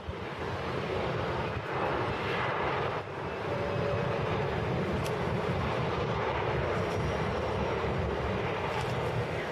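Jet engines of a Boeing 737 airliner running as it rolls along the runway: a steady rumbling whoosh that swells louder twice.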